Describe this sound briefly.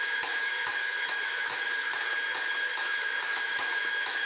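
Electric espresso grinder switched on and grinding coffee beans into a portafilter: a loud, steady motor whir with a whine, starting suddenly.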